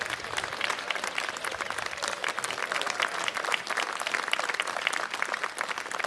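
A group of people clapping their hands in applause: dense, irregular claps at a steady level throughout.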